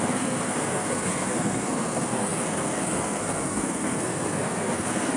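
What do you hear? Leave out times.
Sikorsky S-61 helicopter running steadily: its twin turboshaft engines and rotor make a loud, even rush with a strong high hiss, holding the same level and pitch throughout.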